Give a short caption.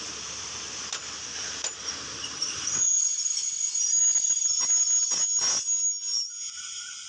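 Passenger coaches of a departing train rolling slowly past: a steady low rumble with wheels clicking over rail joints.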